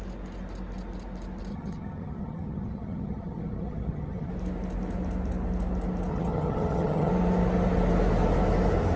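Norfolk Southern diesel locomotive leading a freight train, its engine running with a steady hum that grows louder as it approaches and passes close by near the end.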